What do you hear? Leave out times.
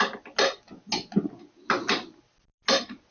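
Click-type torque wrench on the main bearing cap bolts of a Ford 200 cu in six-cylinder engine block.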